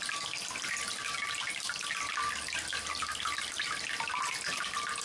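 Water from several ceramic stoneware cat fountains welling up from their spouts and splashing back into the bowls: a steady run of small splashes and drips.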